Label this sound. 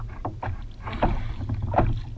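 kayak hull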